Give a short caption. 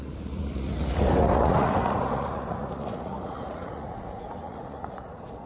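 A vehicle passing close by on the road.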